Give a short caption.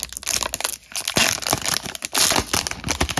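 Foil wrapper of a Panini Prizm football card pack being torn open and crinkled by hand.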